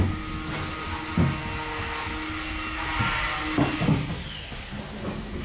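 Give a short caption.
Steady rubbing noise of construction work.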